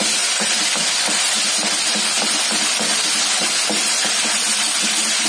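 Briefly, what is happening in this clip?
Tomato and green chilli paste sizzling in hot oil with browned onions in a kadai, stirred with a wooden spatula that makes irregular light clicks against the pan.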